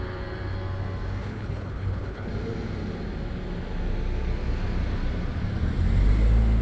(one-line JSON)
{"title": "Qingtian St., Da’an Dist. - Alley", "date": "2012-09-03 14:27:00", "description": "At the entrance to university classrooms, Traffic Sound, Alley\nBinaural recordings, Sony PCM D50", "latitude": "25.03", "longitude": "121.53", "altitude": "16", "timezone": "Asia/Taipei"}